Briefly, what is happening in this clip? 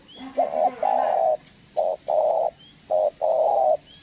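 Spotted dove cooing over and over in short phrases of two or three notes, with faint high chirps of small birds.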